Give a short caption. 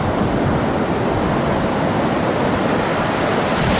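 Baltic Sea surf breaking and washing up a sandy beach, a continuous rush of waves swelling and easing, with wind buffeting the microphone.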